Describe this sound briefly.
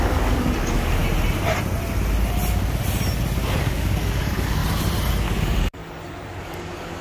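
Road traffic: vehicle engines running with a heavy, steady low rumble and faint voices in the background.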